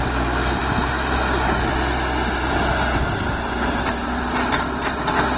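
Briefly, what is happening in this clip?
CAT 312 excavator's diesel engine running steadily as it works.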